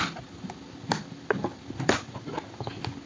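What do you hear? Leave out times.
Clear plastic takeout food container being picked up and handled: scattered light clicks and knocks of plastic.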